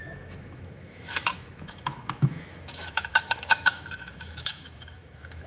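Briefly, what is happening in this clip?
Small metallic clicks, taps and scrapes as a 2.5-inch SSD in its metal drive bracket is handled and fitted into a laptop's drive bay with a small screwdriver.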